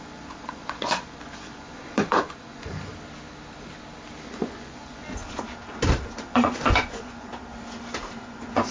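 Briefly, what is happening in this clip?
Serving spoon clinking and scraping against a stainless steel pot and ceramic plates as pasta is dished out: a string of irregular sharp clinks and knocks over a faint steady hum.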